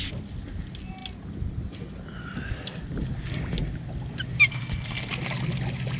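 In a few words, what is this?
boat engine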